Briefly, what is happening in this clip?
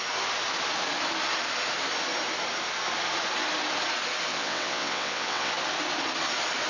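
Miele Swing H1 Powerline stick vacuum cleaner running on its high power setting, a steady loud rush of motor and suction with a thin high whine, as its floor nozzle is pushed over carpet.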